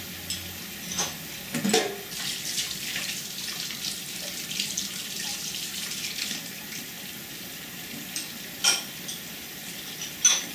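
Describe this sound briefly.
Kitchen sounds: a steady hiss like a running tap, with a few sharp clinks of tableware scattered through.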